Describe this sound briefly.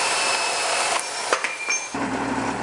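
Drill press running, its bit cutting into a stainless steel flat bar clamped in a cross-slide vise: a steady motor hum with the sound of drilling.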